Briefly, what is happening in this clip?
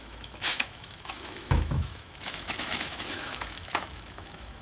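Thin plastic zip-lock bag crinkling and rustling in irregular crackles as it is handled and pressed shut.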